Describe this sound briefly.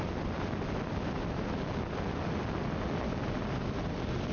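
Rainbow Aircraft Cheetah light aircraft's engine and propeller running steadily in flight, mixed with heavy wind rush on a microphone mounted outside the cabin.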